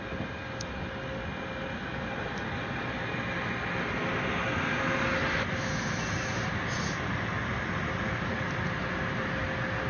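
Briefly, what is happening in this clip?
Double-ended electric interurban car heard from on board, running along the track.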